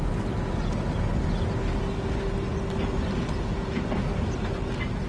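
Tugboat diesel engines running with a steady low rumble and a faint steady hum, with a few light ticks.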